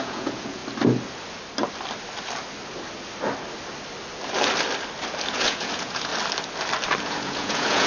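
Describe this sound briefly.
Clear plastic bag crinkling and rustling as it is pulled off a telescope tube, after a few short knocks.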